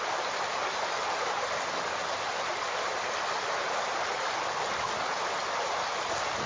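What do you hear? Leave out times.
Shallow creek babbling steadily over rocks, an even, continuous rush of running water.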